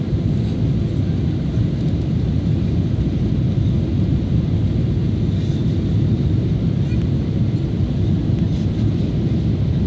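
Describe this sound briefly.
Steady low rumble of a Boeing 777-300ER's engines and the air rushing past the airframe, heard inside the passenger cabin on final approach with the flaps down.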